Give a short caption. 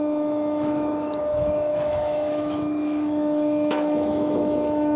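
Four-roll hydraulic plate bending machine running a programmed rolling cycle: its drive and hydraulic pump give a steady, even-pitched hum, with a few short knocks as the rolls and plate move.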